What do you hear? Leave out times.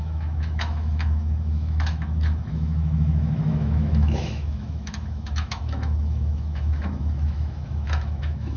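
Scattered sharp metal clicks and clinks from the steel panels and rails of a barbecue pit being fitted together, over a steady low rumble.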